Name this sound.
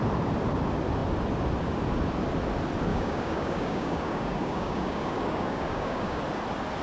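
surf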